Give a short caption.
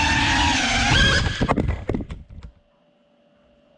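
FPV quadcopter's brushless motors and propellers whining steadily in flight.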